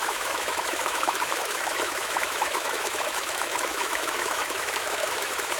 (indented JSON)
{
  "title": "Water Stream between H011 &, Hong Kong Trail Section, The Peak, Hong Kong - Water Stream between H011 & H012",
  "date": "2018-12-21 12:30:00",
  "description": "A water stream with a wooden bride located between H011 and H012, running towards Pok Fu Lam Reservoir. You can hear the clear water running sound from the close miked recording.\n位於標距柱H011和H012中間流向薄扶林水塘的石澗，有一座小木橋。你可以聽到近距錄音下清晰的流水聲。\n#Water, #Stream, #Bird, #Plane",
  "latitude": "22.27",
  "longitude": "114.14",
  "altitude": "252",
  "timezone": "Asia/Hong_Kong"
}